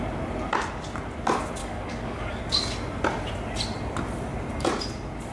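Tennis ball struck by racquets and bouncing on a hard court during a rally: four sharp pops spaced one to two seconds apart, over steady background noise.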